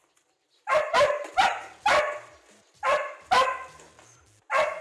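A dog barking: about eight loud, short barks in pairs and small groups, starting just over half a second in.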